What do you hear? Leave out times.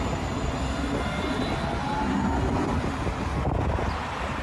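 Alstom Citadis tram running past at a platform.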